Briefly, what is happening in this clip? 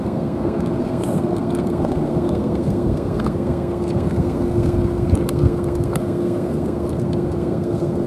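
Two cats crunching dry kibble from bowls: irregular sharp crunches and clicks. Under them runs a steady low hum.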